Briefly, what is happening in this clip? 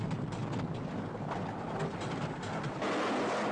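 Convertible sports car engine running and revving as the car drives.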